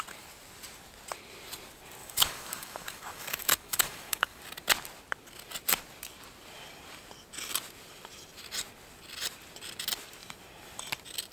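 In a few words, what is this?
hand saw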